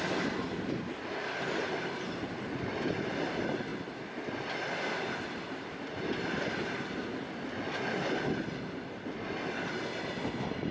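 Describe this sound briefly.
EP20 electric locomotive and its double-deck passenger coaches passing at speed.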